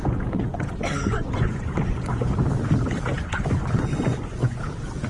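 Kayak paddle strokes splashing and water sloshing against the hull, with wind buffeting the microphone.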